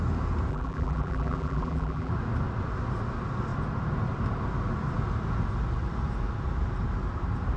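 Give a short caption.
Car driving in city traffic.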